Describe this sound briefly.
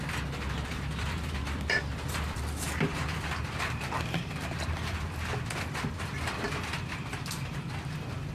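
Scattered knocks of a steel cleaver on a wooden chopping board.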